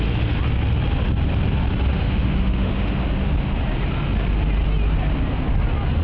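Steady low rumble of wind and handling on a handheld microphone, over the general chatter of a crowd milling about.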